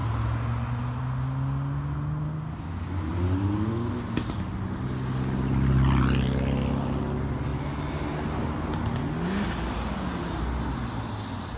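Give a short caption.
Cars driving past one after another, engines revving up and easing off as each goes by.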